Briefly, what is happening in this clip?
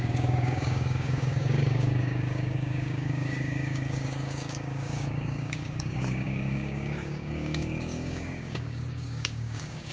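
Engine running.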